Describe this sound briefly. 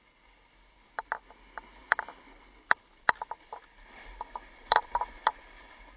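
Snowboard sliding down groomed packed snow.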